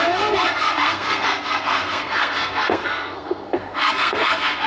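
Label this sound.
washing machine pulsator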